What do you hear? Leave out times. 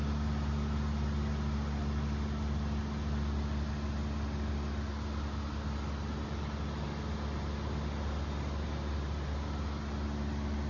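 Steady drone of a Cessna 172's piston engine and propeller in cruise, heard inside the cabin.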